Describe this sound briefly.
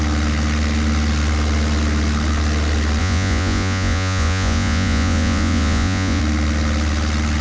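Cessna 140A's four-cylinder air-cooled engine and propeller idling steadily while the plane stands still.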